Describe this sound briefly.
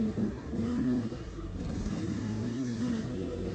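Two-stroke Yamaha YZ250 dirt bike engine revving up and falling back again and again as the throttle is worked on a trail ride.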